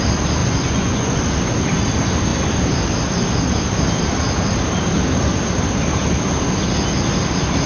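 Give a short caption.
Outdoor ambience of wild birds.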